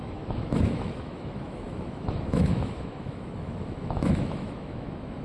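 Aerial fireworks shells bursting: three booms about a second and three-quarters apart, each a sharp bang trailing into a low rumble, over a steady rushing background.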